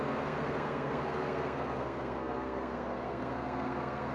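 Paramotor engine and propeller running steadily in flight, loud and close, as heard from the pilot's seat.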